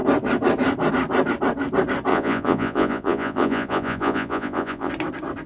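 A pen scribbling rapidly back and forth on a paper chart, crossing out a row. It makes a fast, rhythmic scratching, several strokes a second.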